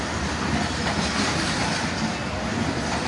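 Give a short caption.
Millat Express passenger train arriving: a continuous rumble with the clickety-clack of wheels over rail joints and some wheel squeal.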